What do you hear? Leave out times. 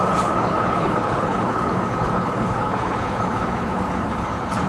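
Tram running noise heard from inside the passenger car while it moves.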